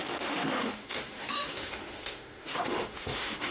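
Packing tape being torn off a cardboard box and the flaps pulled open: ripping, crackling tape and scraping cardboard in several bursts, with a short squeak about a second in.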